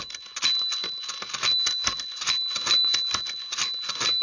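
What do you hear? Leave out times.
Walther WSR 160 pinwheel mechanical calculator being worked by hand.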